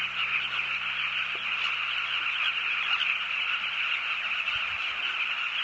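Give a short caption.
A large colony of southern carmine bee-eaters calling all together: a dense, continuous chorus of throaty, croaking calls.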